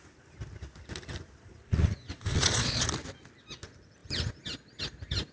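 Intermittent rustling and handling bumps from a phone being moved among leaves, with the loudest rustle about one and a half to three seconds in.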